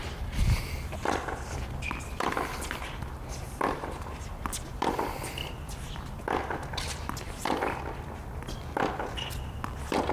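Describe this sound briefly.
Tennis rally on a hard court.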